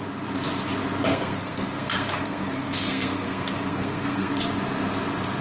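Dried red chilli frying in hot mustard oil in a wok: a steady sizzle with a few sharp crackles.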